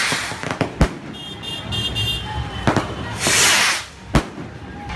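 Skyrocket fireworks launching with a rushing hiss and bursting with sharp bangs: two launches, each followed by a loud bang under a second later, with smaller cracks between.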